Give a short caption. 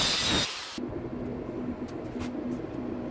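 Clicks and taps of steel cutlery being handled and worked.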